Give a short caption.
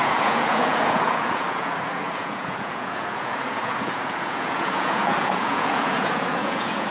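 Street traffic: cars driving past.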